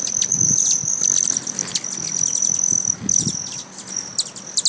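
Hummingbirds around a feeder: a high, steady, whistling trill that breaks off and resumes several times, over many quick, sharp chip notes.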